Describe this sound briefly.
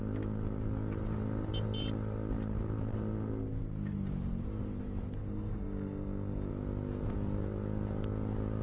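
Yamaha R15M's single-cylinder engine through a loud Akrapovic aftermarket exhaust, heard from the rider's seat while riding.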